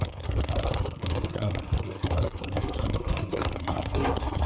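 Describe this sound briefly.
Wind buffeting the microphone of a camera riding on a mountain bike, with the rattle of tyres on a dirt trail at speed.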